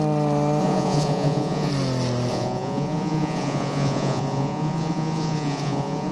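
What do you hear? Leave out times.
Gas-powered string trimmer running at high speed.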